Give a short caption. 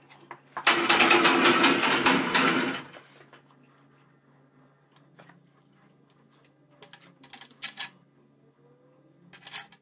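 Metal parts of a truck gearbox being worked apart with tools: a quick, uneven run of sharp knocks, taps and clinks.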